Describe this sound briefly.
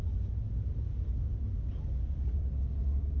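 City street traffic.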